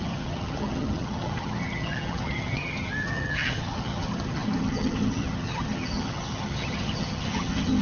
Poznan, Rusalka lake - ducklings
a flock of ducklings orbiting their mother. their squawking is not so obvious among rich sounds of nature around the lake and noise of the surrounding city.